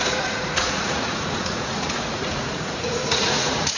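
Ice hockey play in a rink: a steady hiss of skates carving the ice, with sharper, brighter scrapes about a second in and again near the end.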